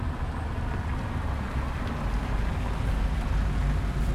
main bus station, bay 10, Poznań